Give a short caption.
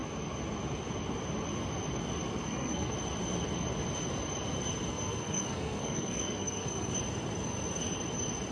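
Coupled E5 and E6 Shinkansen train running slowly alongside the platform and braking toward a stop.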